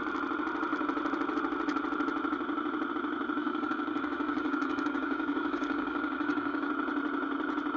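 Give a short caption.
Kawasaki KLX250's single-cylinder four-stroke engine idling steadily with the bike at a standstill.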